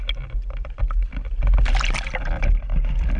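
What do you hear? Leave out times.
Water sloshing and splashing right at a landing-net camera as a hooked trout is brought to the net.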